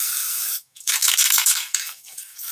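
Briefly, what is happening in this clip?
Aerosol can of metallic spray paint hissing in many short bursts with brief pauses between.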